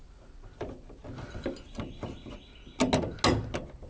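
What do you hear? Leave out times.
Metal clicks and knocks of a bolt and nut being worked into a galvanized bracket on a jon boat.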